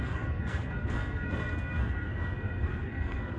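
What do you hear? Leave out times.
Union Pacific coal train's hopper cars rolling past: a steady, loud low rumble with a quick irregular clicking of the wheels over the rail joints. A few steady high ringing tones run under it.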